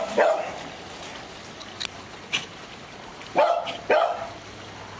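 Dog barking in play: two quick barks at the start and two more about three and a half seconds in.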